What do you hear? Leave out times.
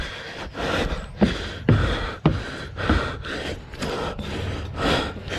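A racer's heavy, rapid breathing right at a mouth-mounted action camera, in a quick, even rhythm.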